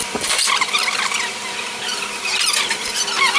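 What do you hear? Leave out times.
Sharp metal clicks and taps of a hand tool working on the valve springs and rocker gear of a Mercedes-Benz OM501 diesel cylinder head.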